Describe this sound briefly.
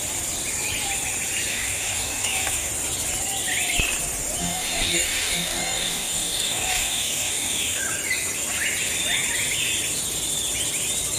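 Birds chirping over a steady high insect drone, with four sharp chops of a knife on a wooden board.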